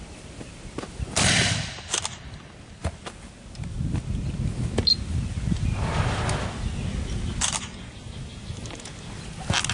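Two handgun shots fired above a horse's head: a loud crack with a short ringing tail about one and a half seconds in, and a smaller one near the end. In between there is a stretch of low rumbling noise.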